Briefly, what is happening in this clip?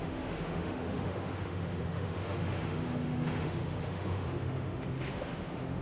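Motorboat engine running at speed across the water, its low drone shifting in pitch as the boat circles, with water noise and wind buffeting the microphone.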